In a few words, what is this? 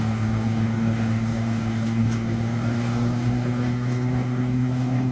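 thresher engine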